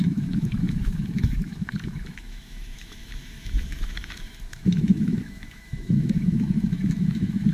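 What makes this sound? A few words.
underwater noise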